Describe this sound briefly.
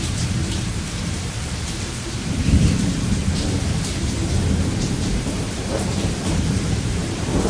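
Heavy rain falling steadily through a thunderstorm.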